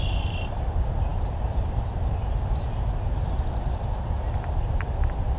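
Steady low rumble on the microphone. A bird gives a short trilled call right at the start and another, higher trill about three and a half seconds in, with a few faint clicks in between.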